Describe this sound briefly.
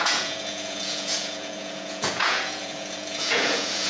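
Corner-profile fiberglass-mesh gluing machine with automatic profile feeder running.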